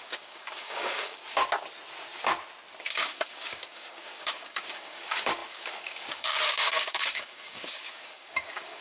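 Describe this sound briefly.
Sticks and split kindling being handled and laid for a campfire: irregular sharp wooden knocks and clatters against rock.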